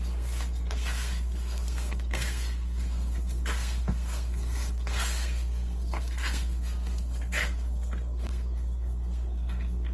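Hands mixing and squeezing a crumbly flour-and-requesón dough in a plastic bowl: soft, irregular rustling scrapes, over a steady low hum.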